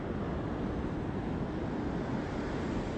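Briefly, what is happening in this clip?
Ocean surf washing onto a beach, a steady rush of breaking waves with wind buffeting the microphone.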